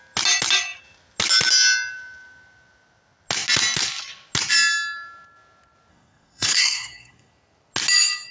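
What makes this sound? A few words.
suppressed pistol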